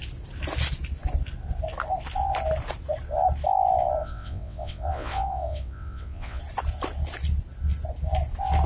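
Spotted dove cooing faintly in repeated short phrases, with the clearest phrases around the middle and again near the end.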